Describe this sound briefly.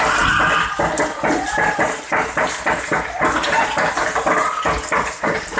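Hailstones falling and striking the ground and nearby objects.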